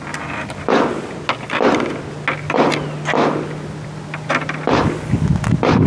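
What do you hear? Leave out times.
A revolver being unloaded and reloaded by hand.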